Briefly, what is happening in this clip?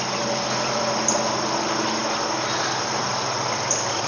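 Steady high-pitched insect chorus, with a few short high chirps and scattered faint clicks.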